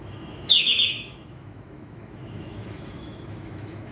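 A bird chirping: one loud, short, high chirp about a second in, with fainter calls before and after it.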